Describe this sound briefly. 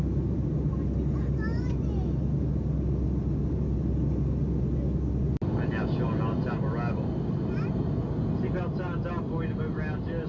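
Steady cabin drone of a Boeing 757-200 in cruise, from engine and airflow noise.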